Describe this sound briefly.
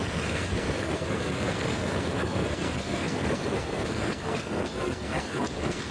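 Freight train cars rolling past, the wheels clacking steadily over the rails.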